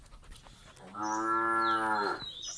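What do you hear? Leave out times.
Cattle mooing over and over.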